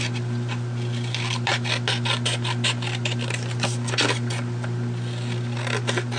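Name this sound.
scissors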